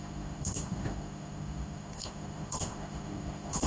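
Four short, sharp computer mouse clicks spread over a few seconds, some in quick pairs, as a screen share is being set up.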